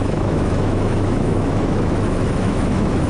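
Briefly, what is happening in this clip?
AgustaWestland AW139 search-and-rescue helicopter hovering close overhead, its rotors and turbine engines making a loud, steady noise.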